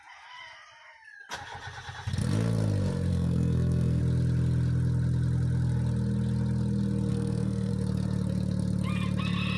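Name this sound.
car exhaust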